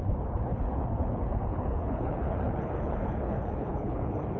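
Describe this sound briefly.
Wind rushing over the microphone of a 360 camera riding on a moving bicycle, a steady low rumble.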